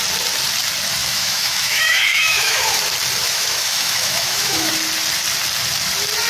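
Egg bhurji frying in a nonstick pan: a steady, quiet sizzling hiss, with a brief louder sound about two seconds in.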